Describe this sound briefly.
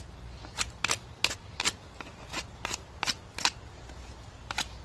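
Kitchen knife shaving and whittling a thin peeled wooden stick, a sharp tick of blade on wood with each stroke.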